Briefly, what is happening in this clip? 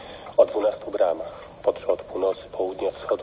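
Continuous speech from one voice, with the thin, narrow sound of a radio broadcast.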